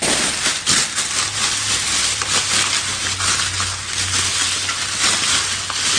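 Bubble wrap crinkling and crackling as it is pulled and handled around a boxed exhaust, a dense run of crackles.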